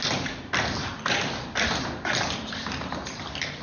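Tap shoes clicking on a wooden studio floor: an irregular scatter of taps, a few a second.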